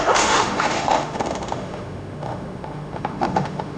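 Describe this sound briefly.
Handling noise from a picture book being moved and held up close to the microphone.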